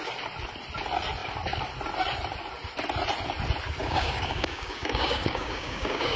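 Wind rumbling on the microphone in uneven gusts, outdoors on open sandy ground.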